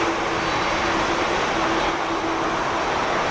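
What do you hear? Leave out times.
Boeing 787-9 airliner's twin turbofan engines running at taxi power as it turns onto the runway: a steady hum over a broad jet rush.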